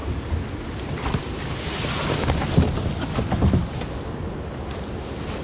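River water splashing and sloshing around a kayak, with irregular splashes, and wind rumbling on the microphone.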